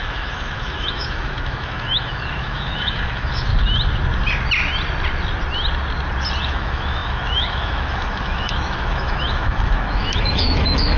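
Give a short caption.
Birds singing, with short high chirps and several quick runs of repeated high notes, over a steady low rumble.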